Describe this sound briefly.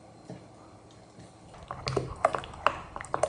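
Wooden spoon stirring a wet grated-cucumber paste in a glass bowl and knocking against the glass.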